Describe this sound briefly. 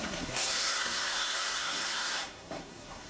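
Automatic tool change on a 1995 Leblond Makino MC86 horizontal machining center. A few clunks from the tool changer come first.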